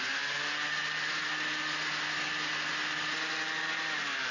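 Handheld electric sander running steadily on wooden rub rails: a constant motor hum and high whine over the rasp of sanding, winding down near the end.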